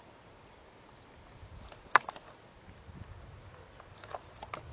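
Handheld camera being moved: a sharp click about two seconds in, then scattered clicks and a low rustling rumble.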